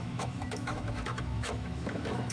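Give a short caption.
Marker pen scratching and rubbing in short strokes as it traces round a speaker mounting ring on a steel car door, with light clicks from the ring against the metal, over a steady low hum.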